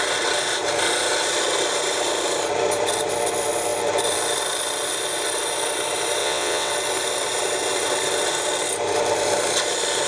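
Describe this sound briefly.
Belt-driven homemade wood lathe running steadily while a hand-held turning chisel scrapes and cuts the spinning wooden workpiece. The cutting noise breaks off briefly several times, when the tool is lifted from the wood, while the motor keeps running.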